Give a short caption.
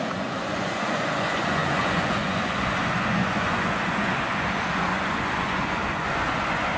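Steady street traffic, with cars and trams passing.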